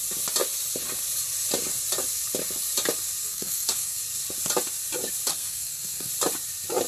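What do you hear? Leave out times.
Sliced ginger frying in hot oil in a metal pot.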